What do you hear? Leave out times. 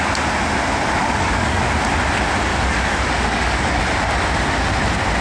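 Steady rush of the Little Pigeon River running over shallow rapids, with a low rumble underneath.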